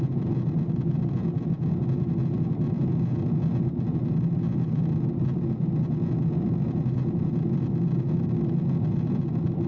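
Boeing 777-300ER cabin noise in flight, heard beside the wing: the steady low drone of airflow and its GE90 turbofan engines, with a constant hum running through it.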